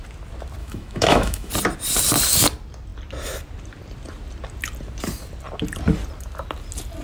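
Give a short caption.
Close-miked chewing and mouth sounds of a person eating a ham and cheese bun, with many small wet clicks.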